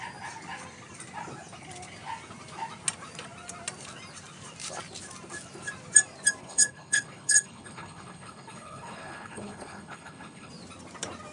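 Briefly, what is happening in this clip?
Hand tools clinking and ticking against the rear shock absorber's lower mounting bolt on a motorcycle swing arm.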